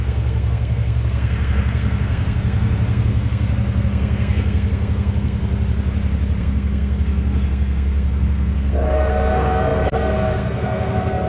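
A locomotive working away up the grade: a steady low rumble with a fast pulsing beat. About nine seconds in, it sounds a held multi-note chord as a warning signal, which runs to the end with a small shift in pitch just before the end.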